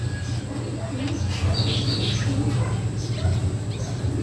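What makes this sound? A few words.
bird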